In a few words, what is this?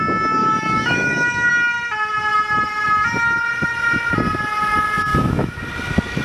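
ambulance siren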